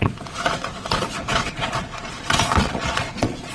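Plastic trim and carpet lining on a car's rear cargo floor being pulled and cut by hand: irregular rustling and crinkling with a few short sharp cracks, the loudest a little before two and a half seconds in.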